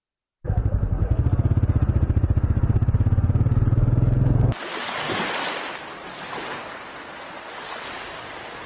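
After about a second of silence, a motorcycle engine runs loudly with a fast, even pulsing for about four seconds and stops abruptly. It gives way to the steady hiss of surf washing onto a beach.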